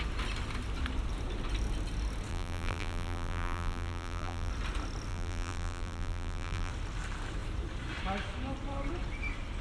Berlin: Vermessungspunkt Maybachufer / Bürknerstraße - Klangvermessung Kreuzkölln ::: 15.06.2012 ::: 02:32